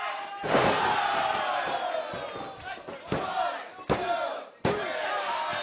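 A heavy thud about half a second in as a wrestler is slammed onto the ring mat, then a crowd of spectators shouting and cheering loudly, with a few more sharp knocks later on.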